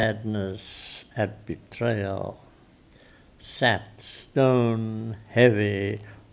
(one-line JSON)
{"title": "University of Kwa-ZuluNatal, CCS, South Africa - Dennis Brutus, when we marched through Alex...", "date": "2009-02-05 14:23:00", "description": "Dennis recites “Memory”, a poem picturing a march through Alexandra in 2004. This is the poem we then continue talking about in our conversation…\nThe poem and further clips from the recording with Dennis are included in remix in the radio play LONG WALK 2009. A playlist of clips from the radio play is archived here:", "latitude": "-29.87", "longitude": "30.98", "altitude": "145", "timezone": "Africa/Johannesburg"}